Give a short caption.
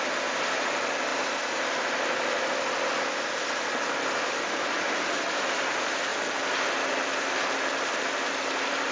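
Shallot packing-line machinery running steadily: the conveyor and hopper make a constant mechanical hum with a steady drone.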